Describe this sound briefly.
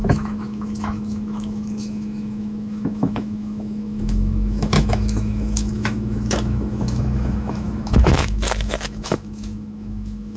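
Red fox moving about right beside the microphone.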